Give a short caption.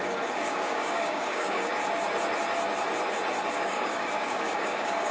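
Sieg SC4 lathe running with a between-centres boring bar cutting inside a cast iron cylinder sleeve: a steady, even whirring.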